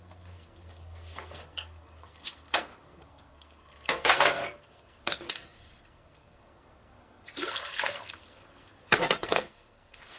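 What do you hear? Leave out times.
Cooking handling sounds at an aluminium pressure cooker.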